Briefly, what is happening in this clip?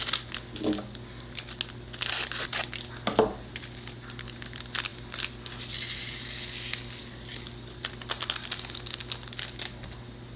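Small plastic bag of resin diamond-painting drills crinkling as it is handled and opened, and the tiny drills poured out into a plastic drill tray, with scattered clicks and short spells of fine hiss.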